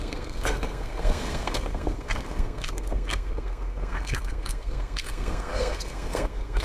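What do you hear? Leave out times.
Close-miked mouth sounds of a person biting and chewing glazed sticky-rice zongzi.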